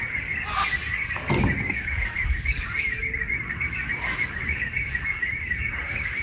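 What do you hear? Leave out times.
Birds chirping steadily in the background, with a thin steady high tone above them.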